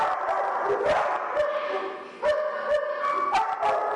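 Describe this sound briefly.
Dogs barking and yipping in rough play: a near-continuous string of short, pitched barks and yips with sharp clicks mixed in.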